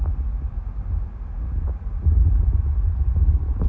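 Low, steady rumble of a car driving, heard from inside the cabin.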